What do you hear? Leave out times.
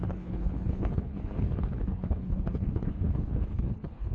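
Honda S2000 AP1's stock 2.0-litre F20C four-cylinder engine, heard from the open cockpit, running at full effort through an autocross course.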